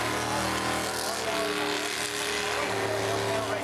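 An engine running steadily, its pitch shifting shortly after the start and again about three seconds in.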